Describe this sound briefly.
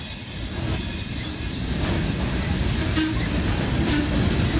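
Loaded freight train's boxcars rolling past close by: a steady rumble and clatter of steel wheels on rail.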